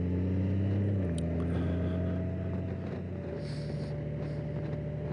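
Honda Gold Wing's flat-six engine running on the move, heard from the rider's seat. The engine note steps down in pitch twice, near the start and about a second in, and then holds steady.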